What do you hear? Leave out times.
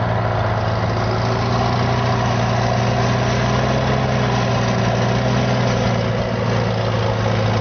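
Tractor engine running steadily under load while pulling a plow through the ground, its pitch dipping and recovering slightly now and then.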